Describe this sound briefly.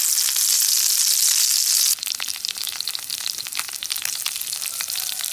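Food sizzling on a hot black stone slab over a wood fire.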